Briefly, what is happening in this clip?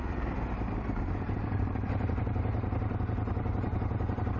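Ducati Scrambler 1100's air-cooled L-twin running steadily while the bike cruises.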